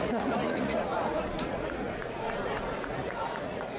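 Indistinct voices of spectators and players talking and calling out across an open football ground. A run of light, quick taps, a few a second, comes in the second half.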